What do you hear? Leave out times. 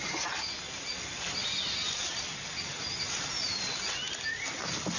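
Soft, irregular crackling and rustling of leaf tissue as leafcutter ants cut and handle leaf pieces. Scattered short, high chirps of small forest creatures sound in the background.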